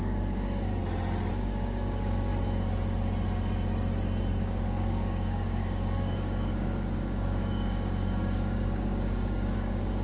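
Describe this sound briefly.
Kioti compact tractor's diesel engine running steadily under load while pulling a plow through sod.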